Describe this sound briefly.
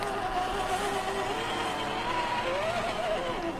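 Traxxas TRX-4 Defender RC crawler's electric motor and gearbox whining as it drives.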